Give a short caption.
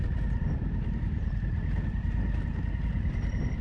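Big twin-cylinder adventure motorcycle running under way, its engine rumble mixed with steady wind noise on the microphone.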